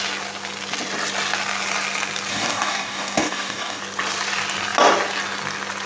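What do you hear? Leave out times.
Macaroni frying quietly in a metal kadai as a spatula stirs it, with a soft steady sizzle and scraping.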